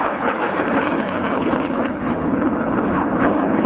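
F-15 fighter's twin jet engines on afterburner: a loud, steady rumble with a rapid crackle on top.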